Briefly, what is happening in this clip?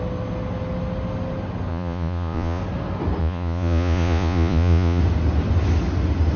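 Onboard ride noise of a Bombardier Flexity Swift light-rail car running along the track: a steady low rumble with a few faint steady hum tones.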